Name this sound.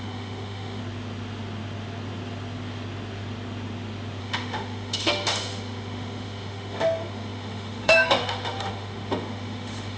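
dishes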